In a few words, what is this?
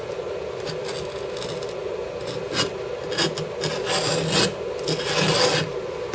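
putty knife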